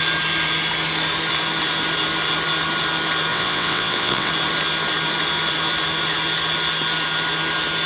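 KitchenAid Classic Plus stand mixer running steadily on its highest speed, the wire whip beating chilled shea and mango butter into whipped body butter in a stainless steel bowl. An even motor hum with a steady whine above it.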